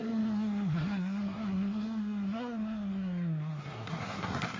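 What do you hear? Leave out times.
Rally cars, among them a Peugeot 208, passing at full throttle one after another. Each engine revs up and falls sharply in pitch at gear changes and as the car goes by.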